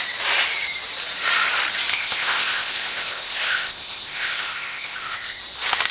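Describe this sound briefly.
Branches and leaves rustling and shaking in irregular rasping bursts, over a steady high insect trill with a few short chirps.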